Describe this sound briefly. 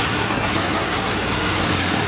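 Tractor engine and wheat thresher running steadily: a constant engine drone under a broad rushing noise.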